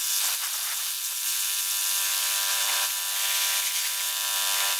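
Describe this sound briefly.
Small gas-engine pressure washer running steadily at full throttle, its high-pressure water jet hissing loudly against a gas grill.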